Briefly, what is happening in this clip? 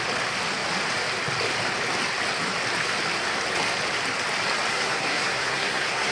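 Stream water pouring over rocks into a pool, splashing steadily with no change in level.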